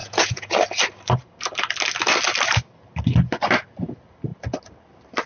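Trading card packs being handled and set down on a tabletop: a run of light clicks and taps, with a crinkly rustle lasting about a second near the middle.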